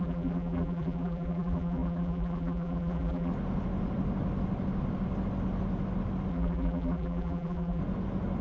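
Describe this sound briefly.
Farm tractor engine running steadily at constant speed with a steady hum, driving a hay baler.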